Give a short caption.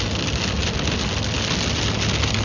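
Heavy rain drumming on a moving vehicle's windshield and roof, heard from inside the cab over the steady drone of engine and tyres.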